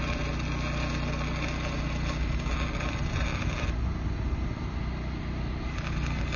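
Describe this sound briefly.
Arc welding on steel pipe: the steady crackling hiss of the welding arc. An engine runs steadily underneath, and the crackle drops out briefly a few times as the arc is broken.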